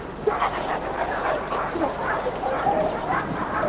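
A German Shepherd's faint, scattered sounds as it runs across grass.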